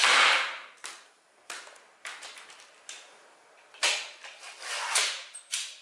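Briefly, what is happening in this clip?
MARK 3 slingshot rifle being shot and worked.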